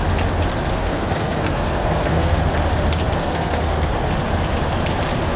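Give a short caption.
Heavy rain coming down in sheets.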